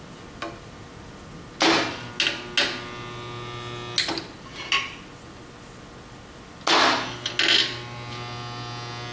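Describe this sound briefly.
Benchtop lever-operated resistance spot welder making four spot welds on stainless steel sheet.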